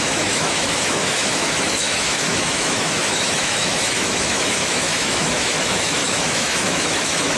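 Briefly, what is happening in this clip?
Hail falling heavily, hailstones pelting the ground, terrace and plants in a dense, steady din.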